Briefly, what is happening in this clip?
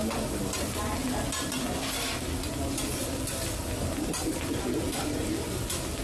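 Food sizzling and frying on a hibachi (teppanyaki) griddle as it is stirred, with scattered sharp clicks of metal spatulas on the hot plate.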